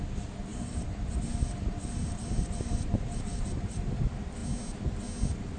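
A steady electric motor hum, with several brief high-pitched hissing bursts.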